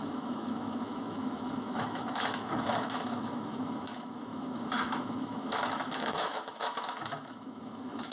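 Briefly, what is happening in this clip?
Kitchen handling sounds: irregular knocks, taps and clatter as food and packages are moved about on a stainless steel counter and sink.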